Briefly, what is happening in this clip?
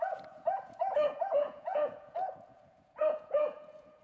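Beagles giving tongue on a rabbit's track: short barks in quick runs, with several dogs at times overlapping.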